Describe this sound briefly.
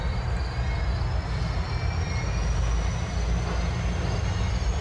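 CSX freight diesel locomotives running close by with a steady low rumble, while a loaded autorack train slows to a stop with high wheel and brake squeal.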